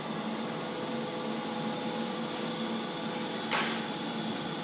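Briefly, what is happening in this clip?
About four short, sharp crackles and pops from a thin folded aluminium sheet being flexed and its protective plastic film peeled off, over a steady hum.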